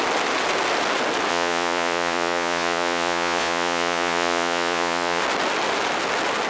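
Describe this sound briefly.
Ariel Atom II open-cockpit sports car driven hard around a race track, heard from an onboard camera: a steady rush of wind over the microphone mixed with engine and tyre noise.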